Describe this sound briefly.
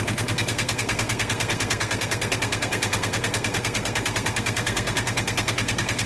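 A fishing boat's engine running steadily while the boat is underway, making a rapid, even chugging.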